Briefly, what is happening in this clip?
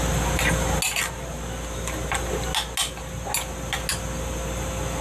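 A metal spoon clinking against a ceramic bowl while stirring a wet egg-and-shrimp mixture.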